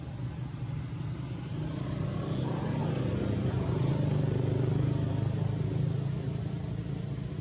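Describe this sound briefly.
Motor traffic passing on a nearby road, engines and tyres swelling and fading as about four vehicles go by, over a steady low hum.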